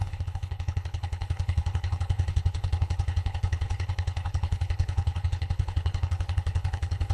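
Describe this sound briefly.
Motorcycle boxer-twin engine idling with an even low beat.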